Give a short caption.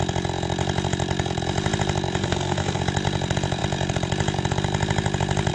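Husqvarna 550 XP Mark II two-stroke chainsaw running steadily, cutting into spruce, with many small ticks over the engine note.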